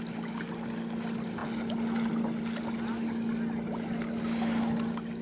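A steady engine hum holding one pitch throughout, with light water splashes from kayak paddle strokes.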